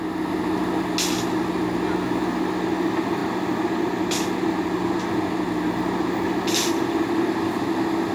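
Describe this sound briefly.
JCB backhoe loader's diesel engine running steadily under working load as the rear backhoe digs soil.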